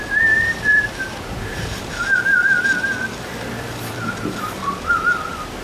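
A person whistling a slow tune: held notes, then a warbling trill about two seconds in, then shorter falling notes.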